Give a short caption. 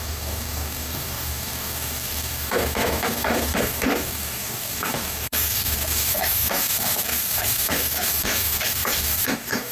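Tadka of onion, tomato and spices frying in desi ghee in a kadhai, with a steady sizzle.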